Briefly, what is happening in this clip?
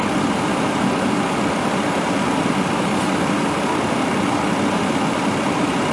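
Steady hum and hiss inside a Boeing 757 flight deck on the ground, with the APU still running at full speed through its cooldown after being switched off.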